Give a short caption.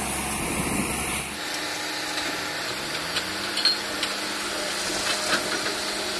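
Truck-mounted borewell drilling rig running steadily, with scattered metallic clanks.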